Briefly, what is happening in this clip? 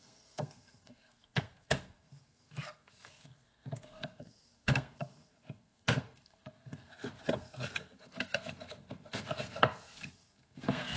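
Dried Gorilla Glue being scraped off a wooden drawer joint with a small metal tool. Metal scrapes and rubs on wood in short, irregular strokes, with occasional sharp clicks.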